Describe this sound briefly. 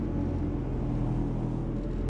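Onboard a Class 175 diesel multiple unit running at speed: a steady low engine hum with wheel-on-rail rumble underneath.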